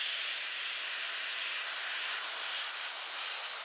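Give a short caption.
Double-action airbrush spraying paint: a steady hiss of compressed air that swells a little now and then.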